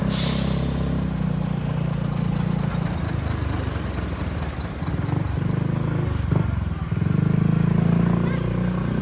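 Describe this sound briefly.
Steady engine drone and road noise heard from inside a moving vehicle.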